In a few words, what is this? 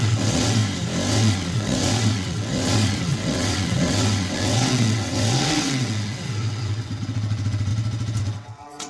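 motorcycle engine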